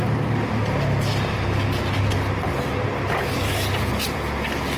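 Paper pages of a bound book being handled and turned, a few short rustles scattered through, over a steady low hum.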